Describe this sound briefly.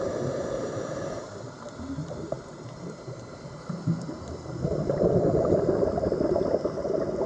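Scuba diver breathing through a regulator underwater: four long bursts of exhaled bubbles gurgling out, with a faint whistling hiss of the regulator on each inhale between them.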